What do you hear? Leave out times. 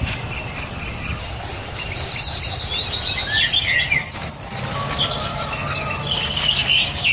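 Insects drone steadily at a high pitch.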